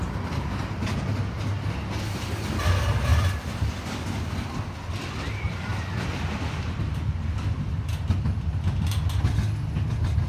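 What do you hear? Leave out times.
Galaxi roller coaster car rumbling along its steel track.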